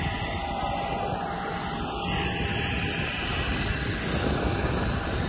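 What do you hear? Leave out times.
Aircraft turbine engines running: loud, steady engine noise with a steady high whine over a low rumble.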